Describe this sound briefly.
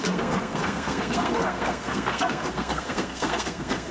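GWR Small Prairie 2-6-2 tank locomotive 5541 working away under steam, its exhaust beating in an even rhythm over steam hiss.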